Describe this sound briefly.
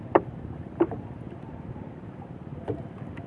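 A few sharp knocks and taps at irregular intervals on a small fishing boat as a handline catch and gear are handled, over a steady wash of wind and water.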